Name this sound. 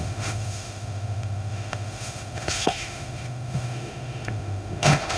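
handling noise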